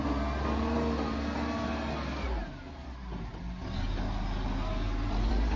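Kubota tractor's diesel engine running steadily under load while it pushes soil with a front blade, the sound dipping briefly near the middle.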